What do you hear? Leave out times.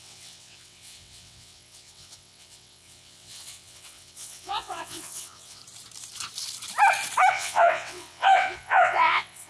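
A dog barking.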